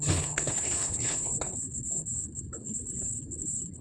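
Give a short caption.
A steady high-pitched drone of insects, such as crickets or cicadas, in tropical forest undergrowth.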